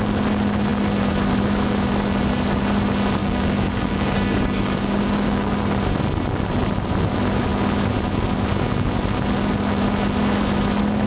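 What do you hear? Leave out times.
Multirotor drone's motors and propellers running steadily while it hovers, heard from its onboard camera: a steady hum with a whine of overtones above it and a broad hiss, the pitch shifting slightly a few times.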